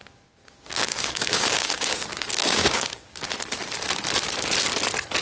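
Clear plastic clothing bag crinkling and rustling as it is handled and opened and the fabric is pulled out, with a short quiet break about half a second in.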